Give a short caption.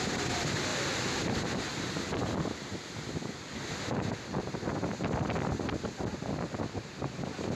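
Big storm waves breaking on rocks with a steady hiss of surf and spray, overlaid by strong gale wind buffeting the microphone in irregular gusts.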